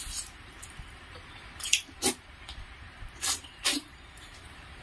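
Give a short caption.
Two people eating chicken curry and rice with their hands: an irregular run of short, wet smacks and chewing clicks, with fingers squishing rice.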